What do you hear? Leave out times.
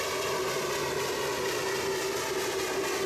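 760 mm narrow-gauge steam locomotive running past close by, with a loud, steady rush of steam and exhaust over the noise of its running gear.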